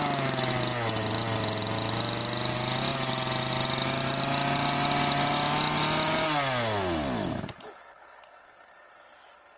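Two-stroke chainsaw idling steadily, then winding down and stopping about six and a half seconds in, its pitch falling away over roughly a second.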